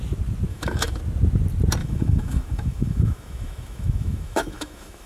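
Small sharp clicks and clinks of camp cooking gear being handled at a little pot, over a low, uneven rumble; the loudest click comes about four seconds in.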